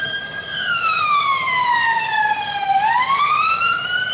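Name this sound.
siren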